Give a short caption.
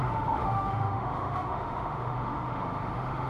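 Yamaha Sniper 150 motorcycle engine running while riding.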